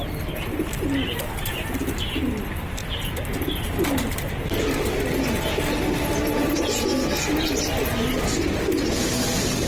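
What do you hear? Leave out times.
Domestic pigeons cooing, many low coos overlapping one another without a break.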